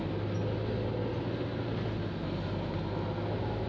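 Steady low hum of vehicle engines in street traffic, with no breaks or sudden sounds.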